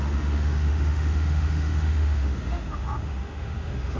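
Low, steady rumble of an open-sided park shuttle driving along a paved road, with its motor and tyres heard from the passenger side; the rumble eases off about two and a half seconds in.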